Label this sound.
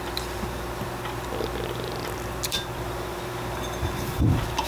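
spoon and bowl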